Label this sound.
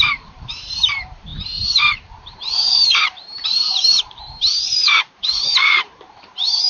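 bird chicks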